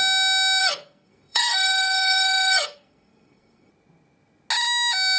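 Ding-dong doorbell tone from a 555 timer oscillator circuit through a bare loudspeaker driver: a harsh, buzzy note that steps from a higher ding down to a longer, lower dong. It sounds three times, each time triggered by touching a loose wire that stands in for the doorbell switch; the third has a longer high note.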